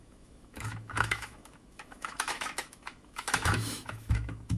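Small, scattered plastic clicks and taps in short clusters as a toy figure is pressed into the seat of a plastic toy car and the car is handled, with a few dull knocks of the car against the table.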